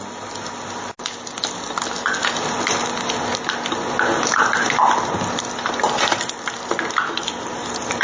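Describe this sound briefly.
Battered potato slices (potato bajji) deep-frying in hot oil in a frying pan.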